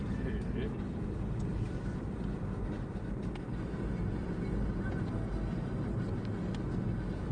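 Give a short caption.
Steady low rumble of road and engine noise heard from inside the cabin of a moving car.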